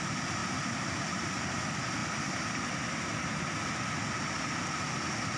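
Muddy water rushing and churning past a concrete weir in a steady, loud, unbroken rush of water noise.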